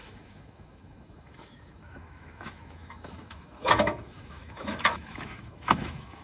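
A large plastic storage box being handled and shifted on a kei truck's bed: three separate knocks and scrapes about three and a half, five and six seconds in. A faint steady high-pitched tone runs underneath.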